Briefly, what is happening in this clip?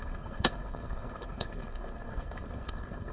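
Thin fish curry bubbling at a steady boil in a pan, nearly ready.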